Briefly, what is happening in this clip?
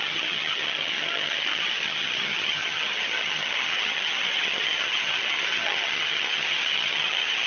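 A steady outdoor hiss, strongest in the upper range, with a few faint short sounds over it.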